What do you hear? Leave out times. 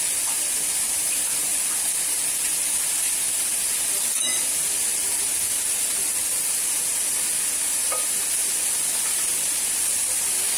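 Sliced celery and dried scallops sizzling in a wok with a steady frying hiss.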